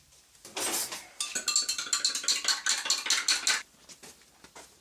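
A short burst of noise about a second in, then rapid metallic clinking and clattering for about two and a half seconds that stops abruptly.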